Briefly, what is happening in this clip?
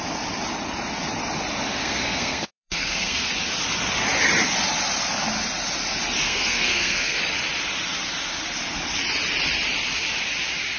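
Muddy floodwater rushing along a roadside ditch, a steady churning wash of noise.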